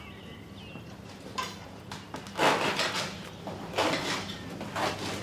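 Kitchen handling sounds at a counter: a few short bursts of clatter and rustling from about halfway in, such as dishes and utensils being moved.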